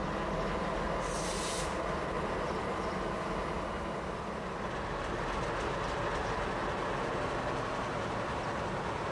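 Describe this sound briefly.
Train on the move.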